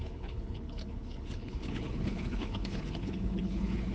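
Steady low rumble of a car engine running, swelling slightly near the end, with faint small clicks over it.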